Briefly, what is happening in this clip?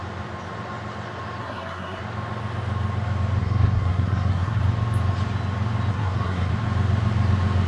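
Diesel locomotive approaching.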